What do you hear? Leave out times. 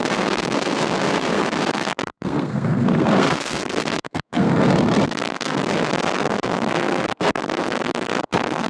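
Loud wind buffeting a phone microphone held at an open car window at freeway speed, mixed with road and traffic noise. The sound cuts out briefly several times.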